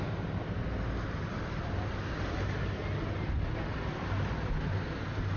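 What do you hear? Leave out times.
Fishing boat's engine running steadily with a low hum, with wind buffeting the microphone.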